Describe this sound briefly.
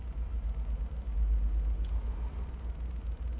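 Low, steady rumble of background noise on the microphone, with a few faint clicks.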